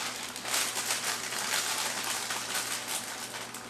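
Clear plastic bag of dog treats crinkling and rustling as it is handled, a dense rustle with many small crackles.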